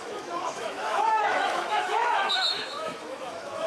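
Distant voices shouting across the ground, with two louder calls about one and two seconds in.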